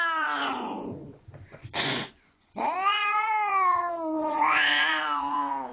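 Agitated Siamese cat yowling: a long cry falls away about half a second in, then after a brief burst of noise a second long yowl starts, sliding down in pitch and turning rough partway through. It is the distress caterwaul of a cat that hates the vet's office.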